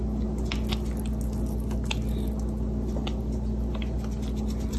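Soft, scattered pats and small pops from a pot of simmering chicken and dumplings as shredded chicken is sprinkled in by hand, over a steady low hum.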